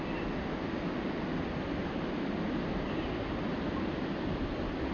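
Steady rush of ocean surf breaking and washing up a sandy beach, mixed with wind.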